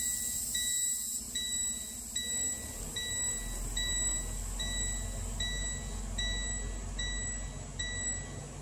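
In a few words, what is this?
truck engine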